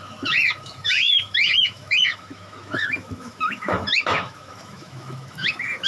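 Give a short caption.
Small caged parrots in a mixed aviary of lovebirds, budgies and cockatiels chirping in a few short clusters of quick, rising and falling calls.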